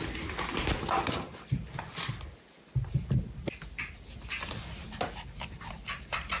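Pomeranian sniffing close up, with scattered light clicks and knocks of plastic ride-on toy car parts being handled. The sound drops briefly to silence about two and a half seconds in.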